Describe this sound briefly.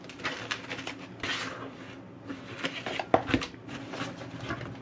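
Groceries being unpacked onto a counter: plastic packaging rustling, items set down with knocks and clicks, and a glass jar handled.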